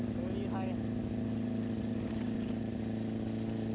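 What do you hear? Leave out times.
Kawasaki Ninja 400 parallel-twin engine running steadily at cruising revs while riding, over a low rumble of wind and road noise.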